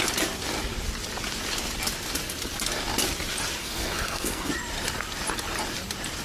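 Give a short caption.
A mountain bike rolling down a dirt trail.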